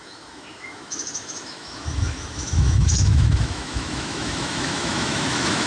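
A spoon stirring a coconut-and-jaggery filling in a pan, with low thuds around the middle and a steady hiss that grows louder toward the end. A few high bird chirps sound in the first half.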